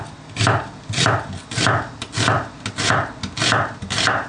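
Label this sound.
knife chopping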